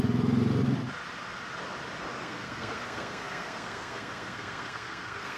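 Yamaha R15 single-cylinder engine idling, then cut off suddenly about half a second in, leaving a steady background hum of the parking garage.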